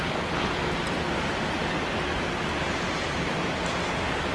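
Steady drone of a distant helicopter in flight, under a wash of wind and open-air noise.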